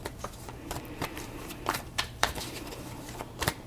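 Green Witch Tarot deck being shuffled by hand: a soft, irregular run of card clicks and rustles, with a few sharper snaps about two seconds in and near the end as a card is pulled from the deck.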